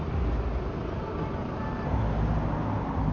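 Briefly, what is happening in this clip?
Traffic noise: a steady low rumble of road vehicles.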